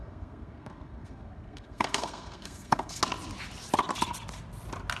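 Racquetball rally on an outdoor concrete wall court: the ball cracks off racquets and the wall in a quick run of sharp pops, starting about one and a half seconds in.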